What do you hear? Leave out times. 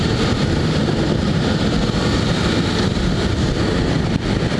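Road and wind noise from a camera taped to the front bumper of a moving Peugeot 206, with the car's engine note heard underneath.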